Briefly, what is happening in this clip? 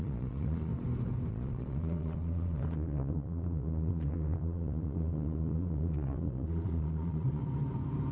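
Kawasaki W650's air-cooled parallel-twin engine running steadily while the motorcycle is ridden at cruising speed.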